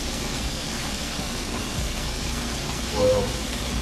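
Floured chicken pieces deep-frying in hot oil in a skillet: a steady sizzle of bubbling oil. A short voice sound cuts in about three seconds in.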